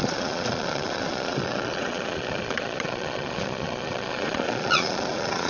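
Volvo FH lorry's diesel engine idling steadily while the truck stands, with a few sharp clicks and one short high squeak about four and a half seconds in.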